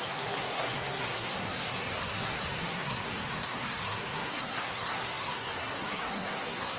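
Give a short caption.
Outdoor garden ambience of insects.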